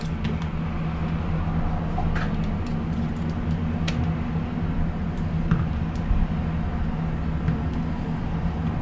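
A steady low mechanical hum with a few light clicks and clinks of kitchen utensils and containers being handled during batter preparation.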